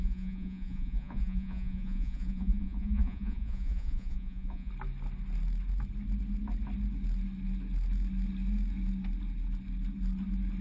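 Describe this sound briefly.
A sailboat under way: a steady low rumble with a constant hum, and a few faint clicks now and then.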